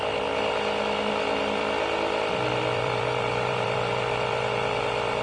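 Portable air compressor running steadily, pumping air into a water-filled PVC shower tank to build pressure. Its tone drops to a lower hum about halfway through.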